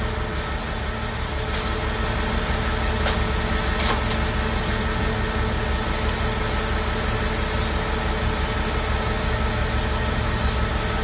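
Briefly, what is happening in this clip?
Garbage truck's diesel engine running steadily at an even speed.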